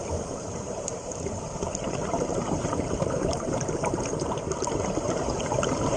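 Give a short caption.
Underwater sound of a scuba diver breathing through the regulator.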